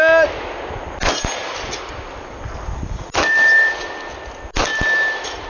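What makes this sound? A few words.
pistol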